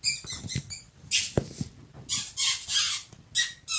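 Three-week-old Yorkshire terrier puppies squeaking as they play-fight, a quick run of short, high-pitched squeaks and yelps that starts just after the beginning.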